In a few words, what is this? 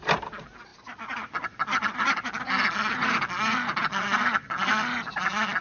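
duck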